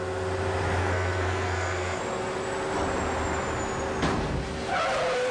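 Several sport motorcycles running at speed, a steady engine drone. About four seconds in there is a sharp knock, followed by a short wavering squeal.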